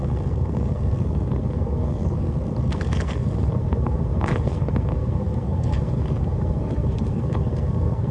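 Boat motor idling with a steady low hum, and a few sharp clicks and knocks, most of them between about three and four and a half seconds in, with more a little later.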